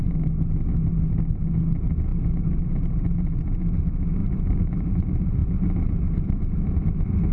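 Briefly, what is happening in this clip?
Pink Power Wheels ride-on toy Jeep driving along asphalt, heard from a camera mounted on the toy: a loud, steady rumble of its wheels and electric drive with a low hum.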